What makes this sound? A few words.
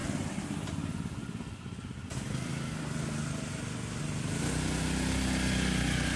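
small engine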